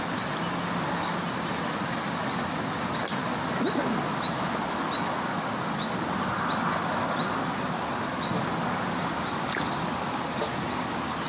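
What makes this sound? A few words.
bird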